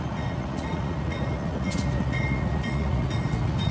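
A Budd RDC rail diesel car running on the track: a steady low diesel and rail rumble with a few scattered sharp clicks, growing slightly louder about two seconds in.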